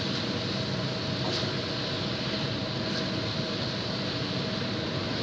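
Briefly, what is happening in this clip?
A wooden spatula stirring thick chicken curry in a nonstick wok, with a few light taps and scrapes against the pan. Under it runs a steady hum and hiss with a faint even tone.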